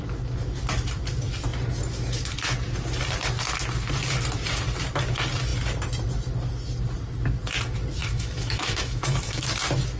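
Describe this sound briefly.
Dyed Grit Grip gym chalk blocks soaked in baby oil, crushed and crumbled by hand: irregular crisp crunches and snaps, over a low steady hum.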